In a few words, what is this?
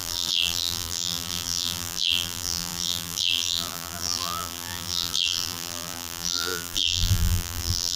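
birds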